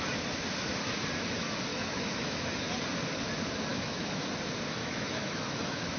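Steady wash of breaking ocean surf, with faint voices of people on the beach.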